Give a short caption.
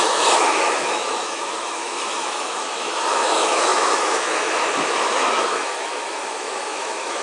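Handheld hair dryer running on freshly cut hair: a loud steady rush of air with a faint whine, swelling and easing a little in level.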